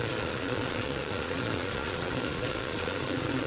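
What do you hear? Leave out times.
Steady background hum and hiss of room noise with a faint constant tone; the soft tearing of bread by hand does not stand out from it.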